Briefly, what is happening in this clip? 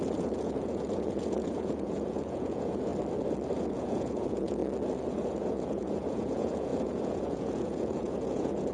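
Kawasaki KLX125 trail bike's single-cylinder four-stroke engine running at a steady pace while it rides along a dirt forest road, with no revving or gear changes standing out.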